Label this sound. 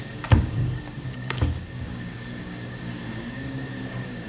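playing cards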